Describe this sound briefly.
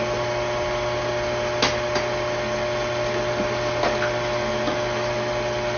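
A steady electrical hum, with a few short sharp taps of eggs being cracked against a stainless steel mixing bowl.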